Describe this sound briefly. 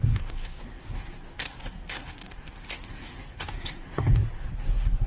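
Hockey trading cards being handled: cards slid against one another and clear plastic sleeves rustling, with scattered small clicks.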